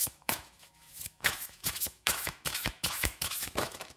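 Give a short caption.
A deck of tarot cards being shuffled by hand.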